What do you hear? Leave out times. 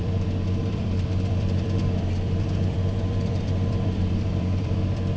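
John Deere 8320 tractor's six-cylinder diesel running steadily under load while pulling a disc harrow, heard from inside the cab.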